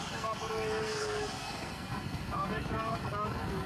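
Steady low engine and road rumble from the vehicle being ridden in, with a voice heard twice over it, once holding a long note about a second in and again briefly near three seconds.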